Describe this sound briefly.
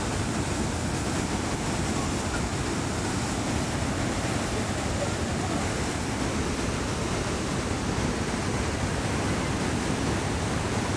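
Niagara Falls: a steady, unbroken rush of falling water, loud and even throughout.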